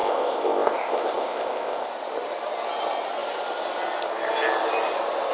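Steady, even background noise like a distant hiss or rumble, with no distinct events apart from a faint click a little past the middle.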